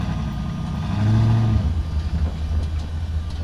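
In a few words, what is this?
truck engine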